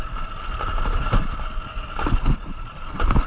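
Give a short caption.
Talaria Sting electric dirt bike riding a dirt trail: the electric motor and drivetrain whine, rising and falling with speed, over a rumble of tyres and suspension on the dirt with scattered knocks from bumps.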